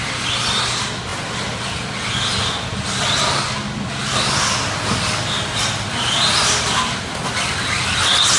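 Team Associated RC10 Worlds car, an electric two-wheel-drive 1/10 buggy, running laps on a dirt track. Its motor whine and tyre hiss swell and fade several times as it passes and brakes.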